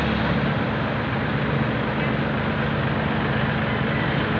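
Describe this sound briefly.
Tracked rice combine harvester's diesel engine running steadily as the machine drives up to a trailer for loading.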